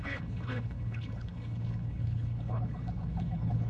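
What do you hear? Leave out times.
Domestic ducks calling.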